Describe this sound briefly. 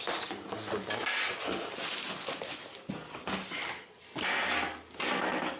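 Cardboard box being cut open with a kitchen knife: irregular scraping and slicing through packing tape and cardboard, with the flaps rustling and knocking as they are pulled open.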